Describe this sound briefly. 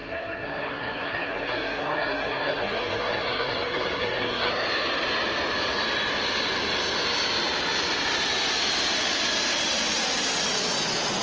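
Four jet engines of a Boeing 747-400F freighter on landing approach, passing low overhead.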